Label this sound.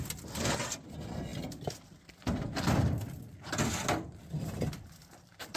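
concrete blocks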